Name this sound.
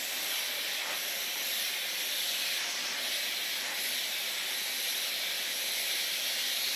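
vacuum cleaner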